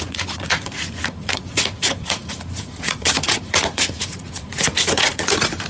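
A deck of tarot cards being shuffled by hand: a quick, irregular run of card snaps and flicks.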